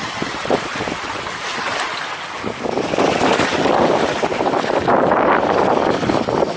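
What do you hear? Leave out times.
Small waves washing up onto a sandy beach, coming in several long surges that swell and fall back, with wind on the microphone.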